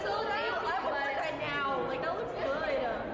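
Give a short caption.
Several women's voices talking and exclaiming over one another, with no single clear speaker.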